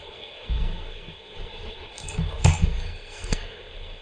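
A few faint, separate clicks of a computer mouse and keyboard, the sharpest about two and a half seconds in, with soft low thumps between them.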